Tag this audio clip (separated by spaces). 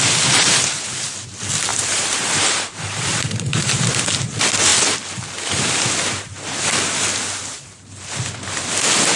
foliage grass herb leaf leaves rustle rustling tree